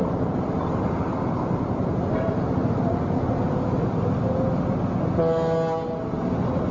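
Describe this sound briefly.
Bus air horn sounding a steady multi-tone chord.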